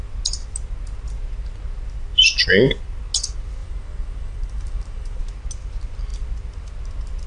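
Computer keyboard typing: scattered light key clicks. A short voiced murmur breaks in about two and a half seconds in.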